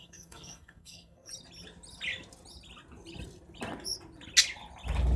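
Budgerigars chirping in a nest box while a parent feeds the chicks: a rapid run of short, high chirps, several a second. A sharp click about four and a half seconds in, followed by a low rumble.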